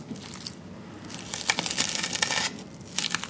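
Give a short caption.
Close-miked eating: repeated crunchy bites and chewing of fried chicken, fries and salad, coming in irregular clusters of crackling.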